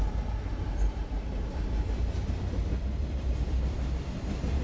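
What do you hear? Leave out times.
Union Pacific freight train passing close by.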